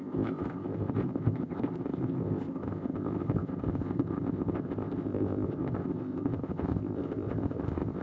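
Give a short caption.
Laotie ES19 electric scooter riding along a loose gravel trail: a steady rumbling rush of tyres on gravel and wind over the microphone.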